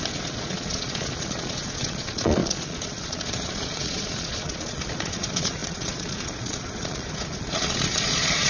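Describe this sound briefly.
Korean cockle and vegetable pancakes (jeon) sizzling in oil in a frying pan, the sizzle swelling louder in stretches and easing off between them.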